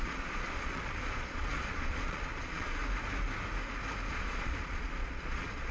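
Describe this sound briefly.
Wind rushing over a helmet-mounted action camera on a Honda CBF500 motorcycle at road speed, over a low rumble from the bike.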